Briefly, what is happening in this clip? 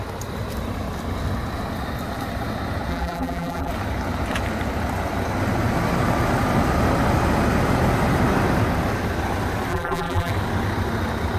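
Heavy truck's diesel engine idling steadily, a low continuous rumble.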